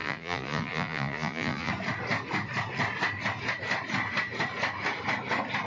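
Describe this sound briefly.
Stone crusher running.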